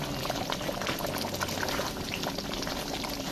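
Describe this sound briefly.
Chicken curry gravy boiling in a cooking pot, bubbling and popping steadily.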